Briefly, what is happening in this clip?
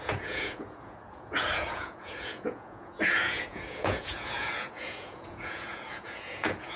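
A man breathing hard and gasping from exertion while doing burpees, with sharp thuds of his hands and feet landing on paving slabs.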